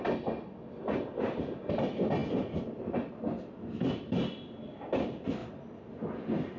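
Indian Railways passenger train rolling at speed, its wheels clacking over rail joints in pairs, about one pair a second, over a steady rumble. The loudest pair of clacks comes about three and a half seconds in.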